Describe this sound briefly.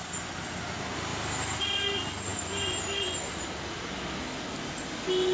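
Heavy truck's diesel engine running low and steady as it crawls around a hairpin bend, with several short horn toots.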